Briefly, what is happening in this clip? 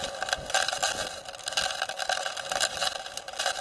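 Hurricane-force wind gusting against a vehicle, heard from inside the cabin, with rain pelting the windshield and rattles. The roar swells and falls with each gust, punctuated by many short hard hits.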